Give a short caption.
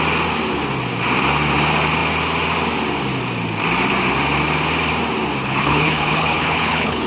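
Truck's diesel engine idling.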